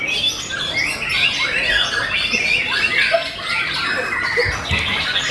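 White-rumped shamas (murai batu) singing in cages, several at once: a dense, unbroken chorus of fast whistles and chattering phrases.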